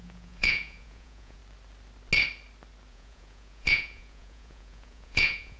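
Four sharp percussive knocks, evenly spaced about a second and a half apart, each with a brief bright ring that dies away quickly.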